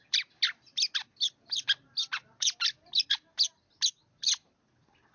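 Young long-tailed shrike calling: a rapid run of about sixteen sharp, steeply falling notes, roughly four a second, that stops about four and a half seconds in.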